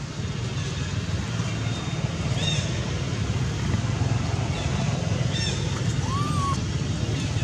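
Steady low outdoor rumble with a few short high chirps, then two brief whistled calls in the second half, the first arching and the second rising in pitch.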